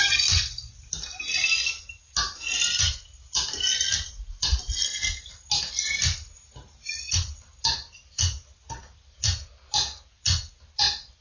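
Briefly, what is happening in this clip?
Mead squirting through a hand-pumped mini siphon tube into a glass wine bottle in spurts, one spurt per pump stroke.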